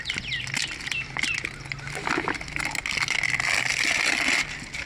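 Packet and plastic bottle being handled with small rustles and clicks, then liquid pouring from a bottle into a metal tub of spray mix for about a second toward the end.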